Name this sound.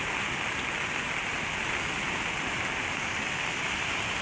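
river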